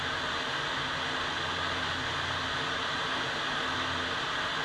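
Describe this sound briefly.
Paint spray booth's ventilation fans running: a steady rush of air with a low hum underneath.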